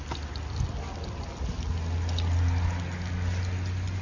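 Fish frying in a pan of hot oil: a steady sizzle with small scattered pops, over a low steady hum.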